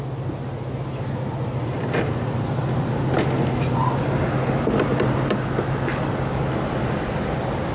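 A hive tool prying at wooden beehive frames, with the frames clicking and knocking as they are shifted in the box; there are a few scattered clicks and then a quick cluster about four and a half seconds in. A steady low hum sounds throughout.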